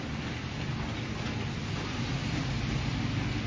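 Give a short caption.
Gas wok burner running with a steady roar while sauce cooks in the wok, with a hiss like rain.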